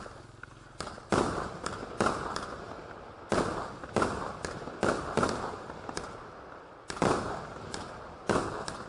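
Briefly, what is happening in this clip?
A 36-shot firework cake firing red-tailed shells that burst into red and silver coco pistil stars.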